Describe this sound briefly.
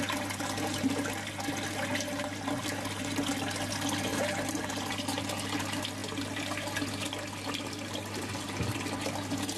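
Aquarium filter outflow pouring in two streams onto the surface of the tank water, a steady splashing trickle, because the water level has dropped low (shallow). A steady low hum lies beneath it.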